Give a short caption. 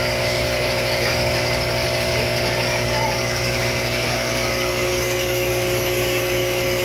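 Aquarium pumps running with a steady motor hum over water splashing from the return outlet onto the tank surface.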